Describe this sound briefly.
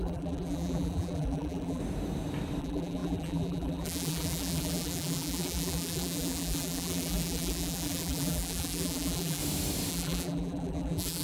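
Air-fed DeVilbiss DV1 spray gun hissing as it sprays paint onto a car door over the spray booth's steady low hum.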